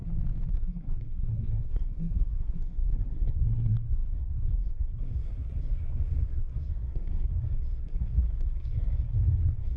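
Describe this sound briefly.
Steady low rumble of a vehicle driving: engine and tyre noise with no sharp events.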